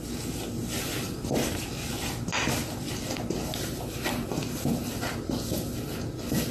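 A gloved hand mixing ground beef and blue cheese in a stainless steel mixing bowl: quiet handling sounds, with a few light knocks against the bowl.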